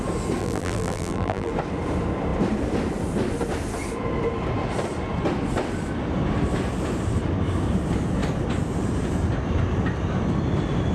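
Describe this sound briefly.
New York City subway trains running through stations, wheels rumbling over the rails with a clickety-clack, a sudden brief break in the sound.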